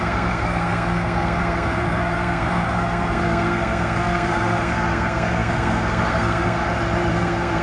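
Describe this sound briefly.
John Deere 4450's six-cylinder turbo diesel working steadily under load, driving a John Deere 3970 pull-type forage chopper whose cutterhead and blower run continuously as it chops hay from the windrow into the wagon. An even machine hum with constant tones.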